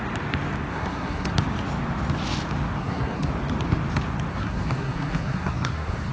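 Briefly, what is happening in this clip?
Outdoor basketball court ambience: a steady background hiss with a few faint, scattered knocks of a basketball bouncing and sneakers stepping on the asphalt court.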